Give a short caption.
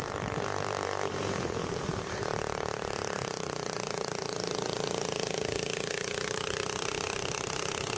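Go-kart engine heard onboard at racing speed, its pitch rising and falling as the throttle is worked.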